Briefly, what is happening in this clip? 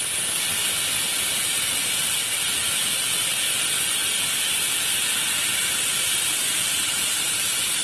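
Pressure cooker on a gas stove venting steam.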